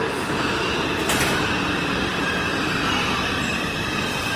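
New York City subway train at a station platform: its doors knock shut about a second in, then the train starts pulling out with a steady rumble and a thin, high wheel squeal that grows stronger near the end.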